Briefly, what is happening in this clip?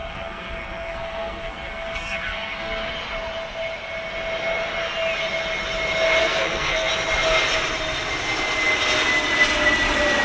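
Airbus A321LR jet engines on landing approach as the airliner passes close by.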